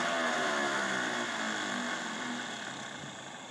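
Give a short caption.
Starter motor cranking a Packard straight-eight engine in three long spells.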